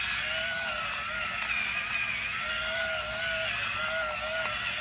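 Electric pepper mill grinding black peppercorns: a steady small-motor whine that wavers slightly in pitch, with a few faint ticks.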